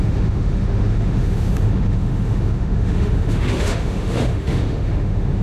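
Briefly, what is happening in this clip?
Steady low rumble inside a rapid transit train car, heard from a passenger seat as the train reaches a station.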